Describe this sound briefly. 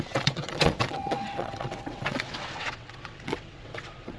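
A passenger climbing out of a Honda car, with rustling and small knocks as she moves and the front passenger door open.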